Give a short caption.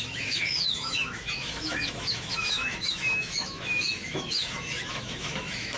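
Caged songbirds chirping and singing together: many short, quick notes and brief trills, overlapping without a break.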